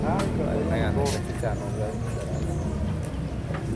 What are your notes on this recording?
Un grupo de areneros llena un furgón con arena sacada del río Magdalena, mientras conversan. En el río se ven otras barcas sacando arena del fondo del río.